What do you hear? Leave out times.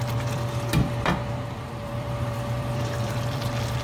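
Chicken afritada simmering in tomato sauce in a stainless steel pan, a faint bubbling hiss over a steady low electrical hum.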